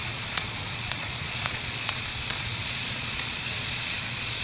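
Rust-Oleum aerosol spray paint can spraying in one continuous hiss as a coat of paint goes on.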